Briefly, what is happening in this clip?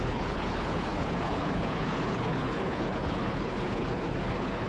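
Steady rushing air noise with a low hum, the sound of ventilation fans running in a large timber shed.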